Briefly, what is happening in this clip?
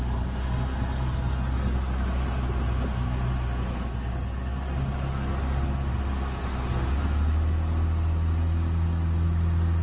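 Motorboat engine running under way, a steady engine note over a rush of noise.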